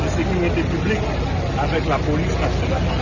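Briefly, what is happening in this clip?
Several people talking over one another in a crowd, with a steady low rumble of outdoor traffic and engines underneath.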